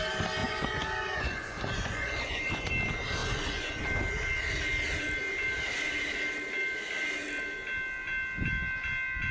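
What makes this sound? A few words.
train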